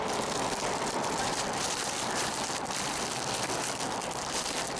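Steady outdoor background noise with faint scattered crackles and clicks.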